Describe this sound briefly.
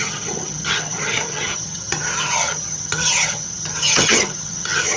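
A metal spoon stirring and scraping thick butter chicken gravy in a nonstick pan.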